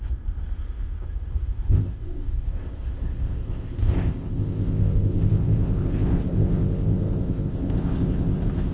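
A 97-year-old tram car rolling along its rails: a steady low rumble from its wheels and running gear that grows louder about four seconds in, with a single knock about two seconds in.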